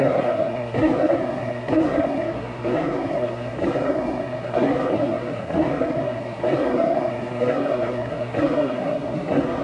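A percussion band's bass drums beating a slow, steady pulse of about one stroke a second, each stroke ringing out in the hall before the next.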